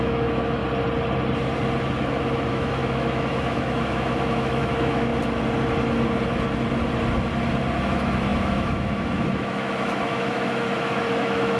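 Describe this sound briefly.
Engine of a Maxxi WD3100 crawler rotavator running steadily under load, with a constant whine above its low hum, as it drives its rotary tiller through paddy mud.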